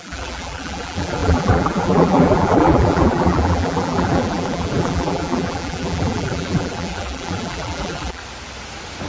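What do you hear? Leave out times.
Two long rolls of thunder over steady rain.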